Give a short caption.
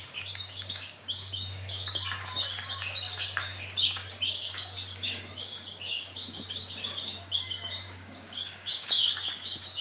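A brood of baby chicks peeping: a faint, constant stream of many short, high chirps overlapping one another.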